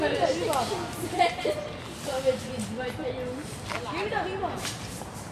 Koloniestraße, Berlin, Deutschland - Koloniestraße, Berlin - children in front of Frisbee (youth center), whining dog
Koloniestraße, Berlin - children in front of Frisbee (youth center), whining dog. In front of the Frisbee e.V. youth center, a group of teenagers equipped with brooms is told to sweep the leaves from the sidewalk. Some of them throw pebbles instead.
[I used the Hi-MD-recorder Sony MZ-NH900 with external microphone Beyerdynamic MCE 82]
Koloniestraße, Berlin - Kinder vor dem Jugendzentrum Frisbee e.V., jaulender Hund. Vor dem Jugendzentrum ist eine Gruppe von Jugendlichen mit Besen ausgerüstet, um den Gehsteig zu fegen. Statt dessen werfen einige von ihnen lieber mit kleinen Steinen aufeinander.
[Aufgenommen mit Hi-MD-recorder Sony MZ-NH900 und externem Mikrophon Beyerdynamic MCE 82]